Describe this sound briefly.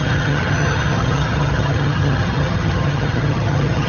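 City street traffic of motorbikes and cars passing close by.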